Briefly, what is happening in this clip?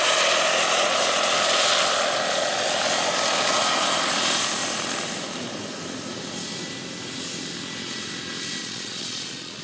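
Turbine-powered large-scale RC model of a Eurocopter H120 Colibri helicopter.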